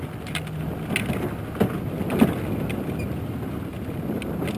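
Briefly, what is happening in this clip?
Small outboard motor running steadily at trolling speed on an aluminium boat, with water and wind noise, and a few scattered clicks and knocks from fishing gear being handled.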